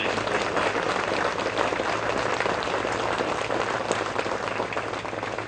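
Audience applauding, the clapping fading away near the end.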